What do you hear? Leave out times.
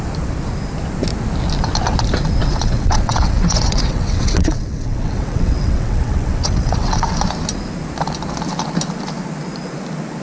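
Spincast reel on a homemade fish slingshot being cranked, its gears clicking and whirring as the line is wound in.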